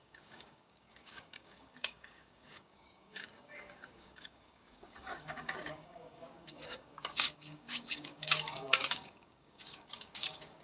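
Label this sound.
scissors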